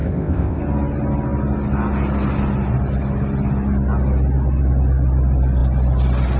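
A car driving on a city road: a steady low hum of engine and road noise, with the engine's tones fading about four seconds in. A short hiss comes a little after six seconds.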